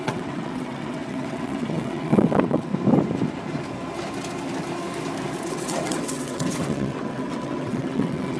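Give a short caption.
1942 Dodge WC21 weapons carrier's flathead straight-six engine running steadily under load as the truck drives slowly over rough ground, with the body rattling.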